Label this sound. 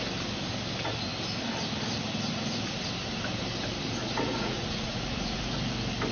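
hand tools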